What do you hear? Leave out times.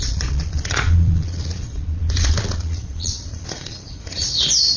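Pet canary bathing in a small water fountain: repeated short bursts of wing fluttering and splashing, with a few brief high chirps.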